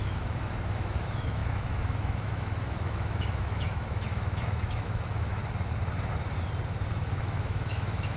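Tecsun PL-660 shortwave receiver giving out steady static hiss from its speaker while tuning across the 10-metre amateur band around 28 MHz, with no station coming through. A steady low rumble sits underneath, and a few faint high chirps come through the hiss.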